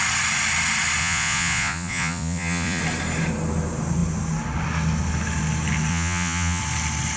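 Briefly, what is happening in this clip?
Water-well drilling rig blowing compressed air and spray out of the borehole, a loud hiss over the steady hum of the rig's engine.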